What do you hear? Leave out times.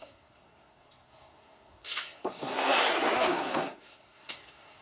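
A hand rubbing over the top of a wooden banding wheel.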